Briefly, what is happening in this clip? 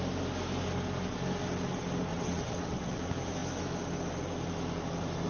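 Air ambulance helicopter running on the ground with its engines and rotor turning: a steady drone with a high hiss above it.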